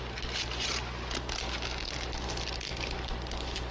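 Aluminium foil crinkling and crackling in short irregular bursts as hands peel it off a wrapped head, over a low steady hum.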